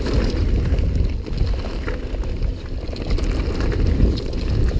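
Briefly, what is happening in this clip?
Wind buffeting the camera microphone as a Jamis Defcon full-suspension mountain bike rolls fast down a dirt trail, with scattered clicks and rattles from the tyres and bike.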